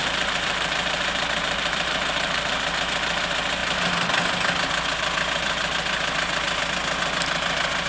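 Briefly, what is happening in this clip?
Compact tractor engine running steadily while its PTO drives the hydraulic pump that works a three-point-hitch backhoe digging soil.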